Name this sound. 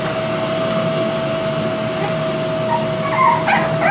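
puppy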